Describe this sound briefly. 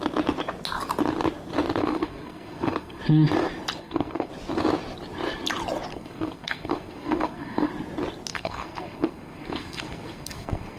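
A person biting and chewing crunchy rolled corn tortilla chips (Takis Buckin' Ranch).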